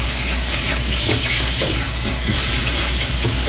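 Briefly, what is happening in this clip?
Food sizzling as it fries in a pan, with irregular clicks and scrapes of stirring throughout.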